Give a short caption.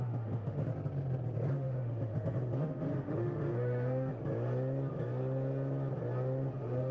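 Yamaha Phazer II snowmobile's two-stroke engine running under way.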